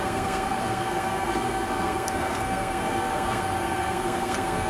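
Steady machine hum with a constant mid-pitched whine running through it, with a few faint light clicks over the top.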